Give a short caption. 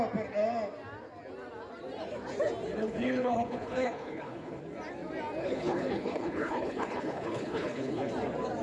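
Speech: a man talking, with the chatter of other voices around it.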